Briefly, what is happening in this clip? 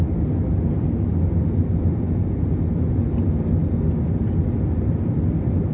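Jet airliner cabin noise heard inside the cabin by the wing: the turbofan engines and airflow make a steady low rumble with a faint hum, unchanging throughout, as the plane descends to land.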